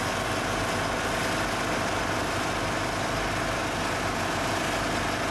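Fire engine's motor running steadily close by: a loud, even drone with a constant hum.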